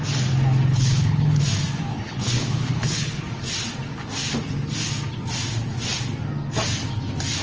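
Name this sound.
arc welder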